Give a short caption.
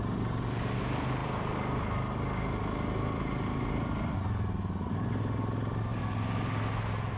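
ATV engine running while riding along a dirt trail, with rumble from the trail underneath.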